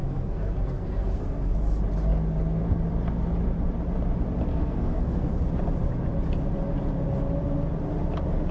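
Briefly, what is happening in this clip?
Jeep Wrangler engine running at a steady pace while driving a rough dirt track, with a low rumble and scattered clicks and rattles.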